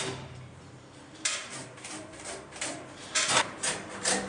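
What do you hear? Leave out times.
Irregular scraping and rattling of a galvanized steel drywall profile being handled and pressed against a concrete wall.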